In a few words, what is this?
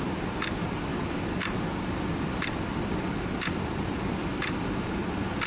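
clock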